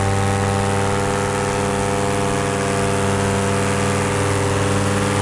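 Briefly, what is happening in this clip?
Polini Thor 202 single-cylinder two-stroke paramotor engine and propeller running in powered flight.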